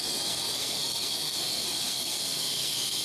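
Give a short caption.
N700S-series shinkansen braking into a station platform: a growing rush as the train runs in.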